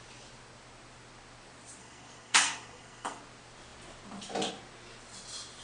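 Small objects handled at a bathroom sink: a sharp click about two seconds in, the loudest sound, with lighter clicks before and after it and a brief patch of rustling handling noise a little later.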